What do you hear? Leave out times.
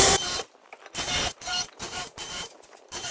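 Cordless drill with a countersinking bit cutting countersinks into the screw holes of a wooden stair tread, to take plugs over the screws. The motor whine and wood cutting come in three runs.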